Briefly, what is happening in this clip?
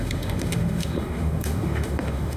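Close-up chewing of raw fruit.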